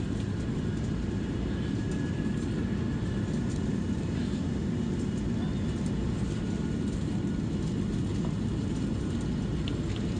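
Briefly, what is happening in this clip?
Cabin noise of an Airbus A220-300 on its takeoff roll, heard from a seat at the back: a loud, steady low rumble of its Pratt & Whitney PW1000G-family geared turbofans at takeoff thrust.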